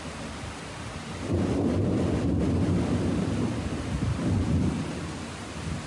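Thunder over steady rain: a sudden deep rumble breaks in about a second in, rolls on, swells once more, then fades out.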